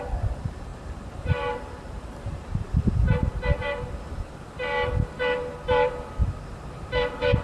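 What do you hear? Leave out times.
Diesel locomotive's air horn giving a long series of short toots, singly and in quick runs of two or three, as the train approaches at speed. An uneven low rumble runs underneath.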